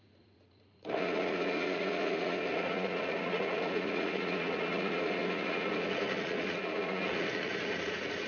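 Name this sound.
drill press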